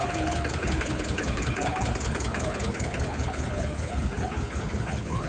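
Vintage tractor engine running slowly as it passes close by, a low rumble with a fast, even knock, with crowd voices around it.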